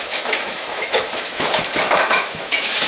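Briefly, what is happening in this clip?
Scattered light clinks and knocks from clamps and wood as a wooden canoe stem is bent around a bending form and clamped.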